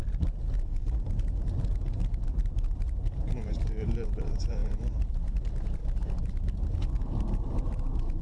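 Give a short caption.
Inside the cabin of a BMW 325ti Compact, its straight-six engine and tyres on packed snow and ice make a steady low rumble as the car is driven around an ice track.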